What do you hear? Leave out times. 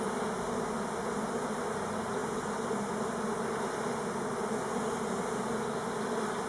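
Many Buckfast honey bees flying around their hive, making a dense, steady buzzing hum. The beekeeper hopes this is a mass orientation flight of young bees rather than a swarm.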